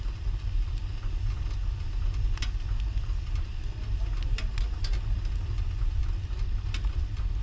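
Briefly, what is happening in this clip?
Wood fire in a fireplace crackling.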